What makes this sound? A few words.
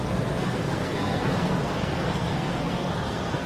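rain and wind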